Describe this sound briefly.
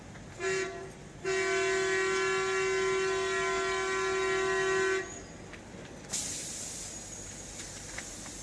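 Air horn sounding.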